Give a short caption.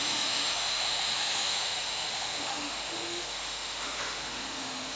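Automatic bottle-cap assembly machine running.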